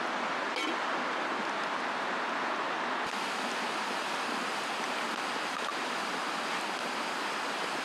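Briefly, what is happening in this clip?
Wood campfire crackling over a steady hiss.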